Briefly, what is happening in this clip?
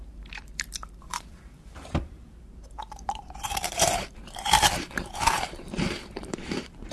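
Close-miked crunching and chewing of a crunchy chocolate snack (Sweet Choco Star), in loud crackly bursts with quieter chewing between, along with the crinkle of the plastic snack bag as it is handled.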